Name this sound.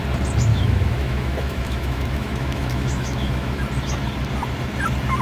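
puppy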